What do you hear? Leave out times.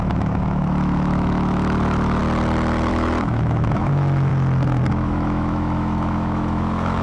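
2018 KTM 790 Duke's parallel-twin engine through its stock exhaust, heard onboard while riding: the engine note climbs under acceleration and sinks off the throttle, with several abrupt jumps in pitch at gear changes.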